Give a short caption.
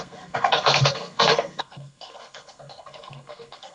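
Computer keyboard typing: quick, irregular key clicks picked up over a video-call microphone.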